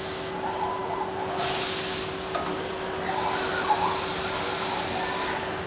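Bacci Master-Win 5-axis CNC working centre running: a steady machine hum with a fixed tone, broken by several long bursts of hissing, with a few light clicks about two and a half seconds in.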